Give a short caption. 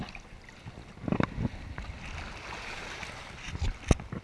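A kiteboard skimming over choppy sea water.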